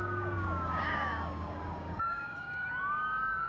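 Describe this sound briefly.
Fire engine siren wailing.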